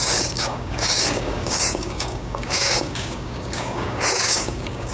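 Instant fried noodles (Indomie goreng) being slurped off a fork into the mouth: about five short sucking slurps a second or so apart, with chewing between them.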